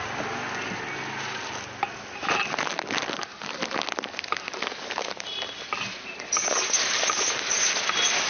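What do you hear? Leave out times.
Long serrated knife cutting through mango and striking a chopping block.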